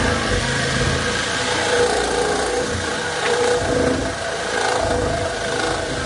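Electric reciprocating saw running steadily as its blade cuts through a wooden board.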